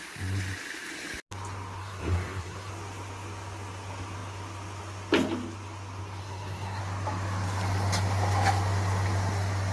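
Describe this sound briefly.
Water gushing from a pump's discharge hose as a well is pumped out, a steady rush of spray. After a cut, a steady low motor hum with a few sharp knocks, heard down a concrete well shaft.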